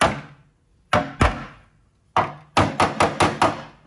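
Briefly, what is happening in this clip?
A ball-peen hammer strikes a steel sheet-metal panel held against a backing tool, shaping the metal.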